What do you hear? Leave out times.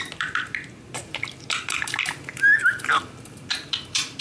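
Male budgerigar chattering and clicking in quick short notes as it pecks at its reflection in a shiny surface, with a few brief chirps.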